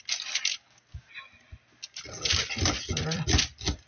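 Kitchen knife slicing the rind off a whole pineapple: crunchy cutting strokes with sharp clicks, a quieter pause about a second in, then a busier run of cutting in the second half.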